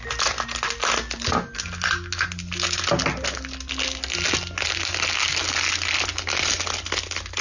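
Plastic toy packaging crinkling and tearing as it is opened by hand. There are scattered rustles and clicks at first, then dense crinkling from about halfway through.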